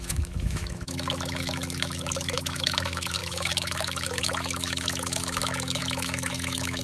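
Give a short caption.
Water from a garden hose pouring and splashing steadily into a shallow, freshly filled pond.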